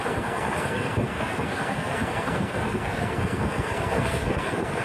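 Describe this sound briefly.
Moving train heard from on board: a steady rumbling rush of wheels on rails, with frequent clicks as the wheels run over rail joints.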